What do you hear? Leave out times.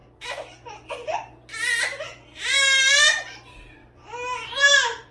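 A high-pitched voice whining and crying out, first in a string of short cries.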